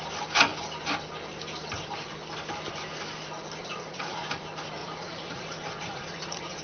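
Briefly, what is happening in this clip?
A basting brush dipped into a metal bowl of sticky glaze and dabbed onto bacon strips: a few soft wet taps and clicks.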